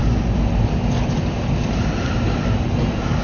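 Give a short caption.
A vehicle engine running steadily, with wind rumbling on the microphone.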